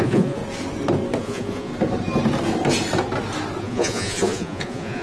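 Freezer compartment door of a small refrigerator opened and a steel pot pulled out, giving a series of light knocks and clunks, about six spread through a few seconds.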